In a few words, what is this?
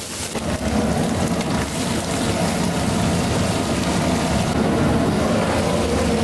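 frying oil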